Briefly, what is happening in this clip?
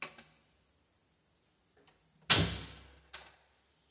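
Two light clicks.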